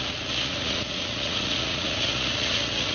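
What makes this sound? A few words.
ATV engine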